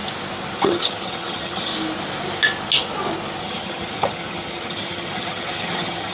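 Besan-batter bhallas frying in hot ghee: a low, steady sizzle with scattered sharp pops and crackles, the loudest a little after two and a half seconds in.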